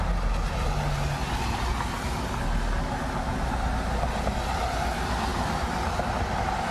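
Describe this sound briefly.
Road traffic on a wet road: cars passing with tyre hiss over a steady low rumble, the hiss swelling and fading as each vehicle goes by, loudest for one pass late on.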